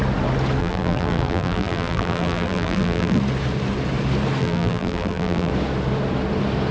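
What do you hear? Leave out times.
A 115-horsepower outboard motor running at a steady speed, pushing the aluminum boat along, with water rushing and splashing along the hull and wind in the microphone.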